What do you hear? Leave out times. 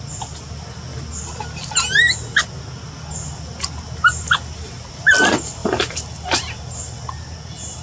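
Baby macaque giving short, high, rising squeals in several clusters.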